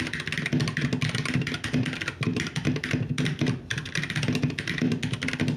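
Fast typing on a Keyboard Lab Timber mechanical keyboard with Gateron brown switches, which are not clicky but quite noisy: a rapid, continuous run of key clacks with a couple of brief pauses about halfway through.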